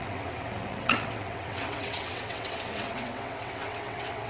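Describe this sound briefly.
Hands handling an action camera's cardboard box and plastic-bagged accessories.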